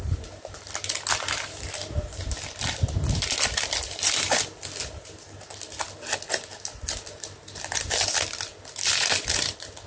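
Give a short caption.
Clear plastic packaging crinkling and crackling in irregular bursts as hands open a small bagged acrylic-stand kit and handle the card and plastic sheet inside.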